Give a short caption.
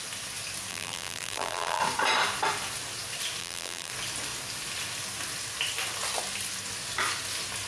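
Chicken pieces dropped into a hot wok, sizzling steadily as they start to fry. A wooden spoon now and then scrapes and knocks against the wok as the chicken is stirred.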